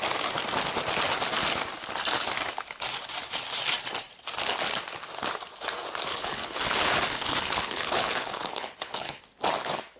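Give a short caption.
Shiny plastic potato-chip bag crinkling as gloved hands open and handle it, with chips shifting inside.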